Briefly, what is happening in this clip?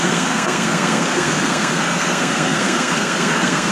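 Steady rushing hiss of water moving through a large aquarium's filtration and drains, even throughout.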